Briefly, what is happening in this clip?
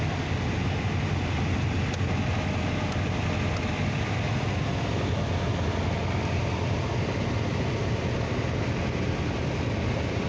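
Light aircraft's piston engine and propeller running steadily in flight, a low, even drone with a rush of air, heard from the cockpit. The cold engine has just been restarted in the air at about 30 degrees and is running smoothly.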